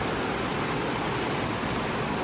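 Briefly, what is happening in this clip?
Small waterfall cascading over rock ledges into a rocky pool: a steady, even rush of falling water.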